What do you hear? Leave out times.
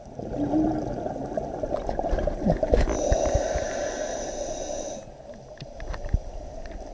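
Scuba regulator breathing underwater.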